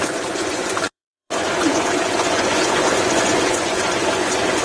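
Olive oil sizzling in a frying pan, with a dense hiss and small crackles: chunks of salt cod frying, then, after a brief dropout about a second in, sliced potatoes and onion cooking in the oil.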